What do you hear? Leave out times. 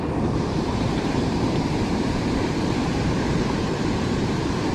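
Water rushing out of a dam spillway: a steady, even rush of whitewater that does not let up.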